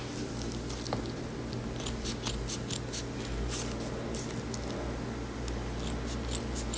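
Steel scissors snipping through a sheet of EVA foam, a series of quick, faint cuts one after another as a fringe is cut into the strip.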